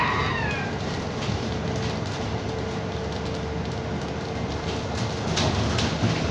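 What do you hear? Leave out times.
Inside a moving bus.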